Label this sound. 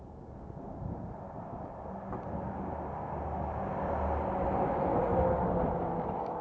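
passing vehicle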